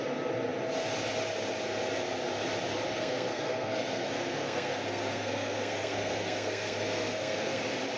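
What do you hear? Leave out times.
Walk-behind drum floor sander running steadily as it sands a wooden floor: a loud, continuous motor and abrasive drone with a steady whine.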